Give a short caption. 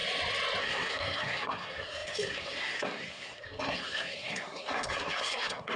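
Metal spatula scraping and clinking against a metal pan while stirring a wet tomato-onion masala, at irregular moments.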